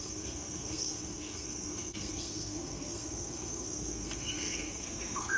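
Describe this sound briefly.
Birds chirping.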